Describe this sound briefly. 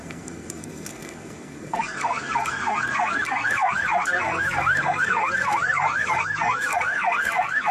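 A siren sounding in fast yelp mode: a rapid, evenly repeating rise-and-fall wail.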